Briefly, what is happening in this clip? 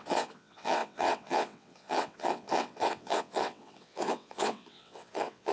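Half a fresh coconut scraped against the serrated blade of a floor-mounted coconut scraper.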